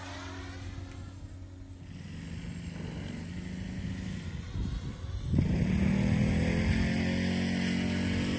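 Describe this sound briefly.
A 250 mm quadcopter's motors and propellers buzzing in flight, the pitch sliding up and down with throttle.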